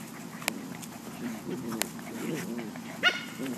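Eight-week-old puppies play-fighting: soft low growling and grumbling, then one short, high yelp a little after three seconds in. There are a few sharp clicks as well.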